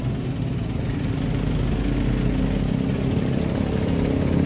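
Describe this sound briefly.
Motor vehicle engines at close range.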